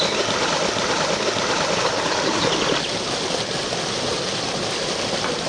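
Soft, wet rustling of pomegranate arils being rubbed and pressed by hand against a perforated aluminium colander.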